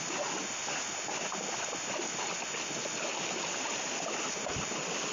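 A small stream running over rocks, a faint steady rush of water, with scattered small ticks and a soft knock about four and a half seconds in.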